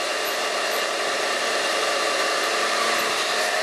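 Electric power tool spinning a polishing disc against a painted steel fridge panel: a steady motor whine with several held tones over a rushing hiss.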